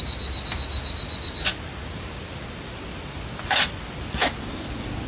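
Canon DSLR self-timer beeping quietly, a high tone about eight times a second for two seconds, ending in the click of the shutter opening. About two seconds later the shutter clicks shut at the end of the 2-second exposure, and one more small click follows.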